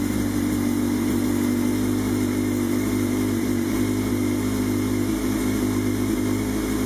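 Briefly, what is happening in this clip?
2003 Suzuki GSX-R 750's inline-four engine idling steadily through a Yoshimura full exhaust system, warming up after a cold start; the idle pitch shifts slightly a couple of times.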